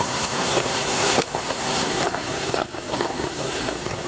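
Outboard motor running steadily at speed, with wind buffeting the microphone and water rushing past the hull. A brief sharp click about one and a half seconds in.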